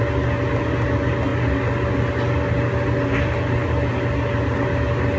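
Ceiling-mounted centrifugal exhaust fan running steadily: a constant airy rush over a low hum, with a thin steady tone above it.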